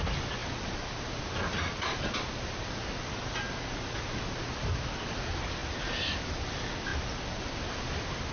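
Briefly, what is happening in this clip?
Ghost-box software output.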